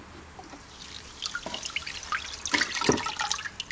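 Water splashing, trickling and dripping as a rusty cast-iron exhaust manifold is lifted out of an electrolysis de-rusting bath, with a few light clicks. It starts quiet and gets busier after about a second and a half.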